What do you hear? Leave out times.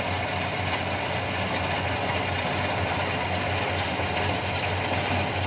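Yanmar crawler combine harvester running steadily as its header cuts and feeds dry corn stalks: a constant low engine drone under a broad mechanical rush.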